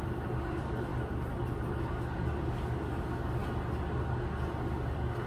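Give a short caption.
Steady low mechanical hum of a running motor or machine, with a straw broom sweeping a concrete floor beneath it.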